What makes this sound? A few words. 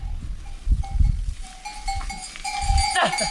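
livestock bell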